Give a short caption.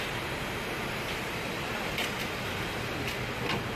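Diesel bus engine idling with a steady low rumble.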